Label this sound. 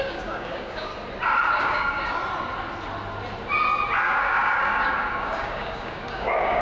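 dog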